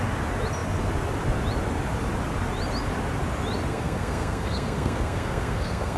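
A small bird repeating a short, high, upward-sliding call about once a second, faint over a steady low rumble and hiss of background noise.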